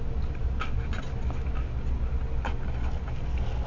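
A few faint taps and scrapes of a card panel being slid into a paper box, over a steady low hum.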